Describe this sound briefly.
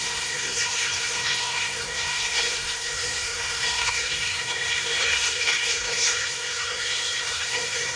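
Small electric power tool running at a steady pitch, grinding away the soft wood of a piece of agarwood to leave only the resin, with faint scraping as the bit meets the wood.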